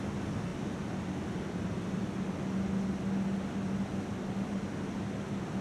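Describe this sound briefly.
Steady rushing of a stream flowing through a limestone cave tunnel into a pool.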